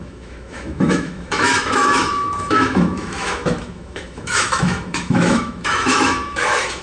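Hollow ceramic vent block knocking and scraping against the rim and sides of a galvanized metal bin as it is dipped and turned: a string of clinks and scrapes, one ringing briefly about two seconds in.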